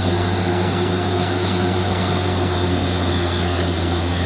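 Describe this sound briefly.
Borewell drilling rig's engine running steadily.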